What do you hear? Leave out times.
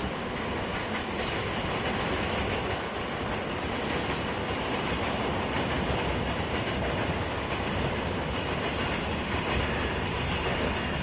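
Freight train of oil tank wagons, hauled by an EF64 electric locomotive, running past on the rails.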